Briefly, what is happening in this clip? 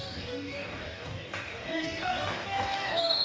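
A basketball dribbling and bouncing on a hardwood gym floor during play, echoing in a large hall.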